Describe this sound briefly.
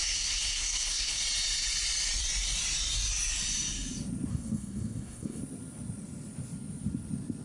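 Fluid extractor hissing steadily as it sucks the old oil out of a BMW X5's ATC45L transfer case.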